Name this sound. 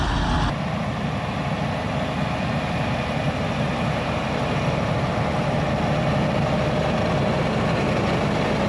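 tractor engine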